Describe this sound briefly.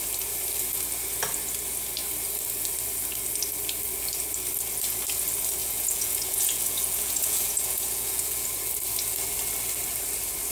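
Urad dal batter rounds shallow-frying in oil in a nonstick pan: a steady sizzle with scattered crackles.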